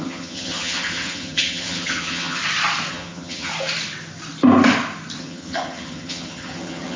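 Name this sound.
running water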